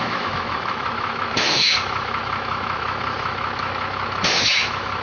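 Truck engine idling, with two short sharp hisses of air about three seconds apart from the air brake foot valve exhausting as the brakes are worked. The foot valve has just been replaced because it leaked air when the pedal was pressed.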